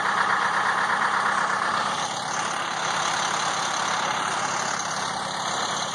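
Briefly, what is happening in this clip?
A 1948-53 Dodge cab-over truck's engine idling steadily as the truck backs slowly off a trailer and down its ramps.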